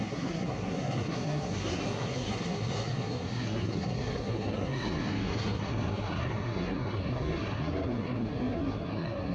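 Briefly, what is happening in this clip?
Boeing 757-351 jet engines at takeoff thrust during the takeoff roll: a steady, dense jet roar that builds as the airliner passes.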